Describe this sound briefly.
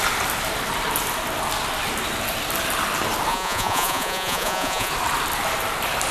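Water drops falling in a cave: a dense, steady patter of drips with frequent short pitched plinks of drops landing in water.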